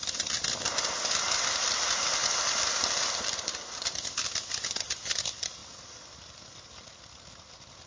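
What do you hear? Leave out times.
'A to Z' ground fountain firework burning with a steady hissing spray of sparks.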